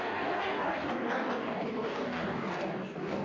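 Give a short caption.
F-16 fighter's single turbofan jet engine in flight, giving loud, steady jet noise with a crackle running through it.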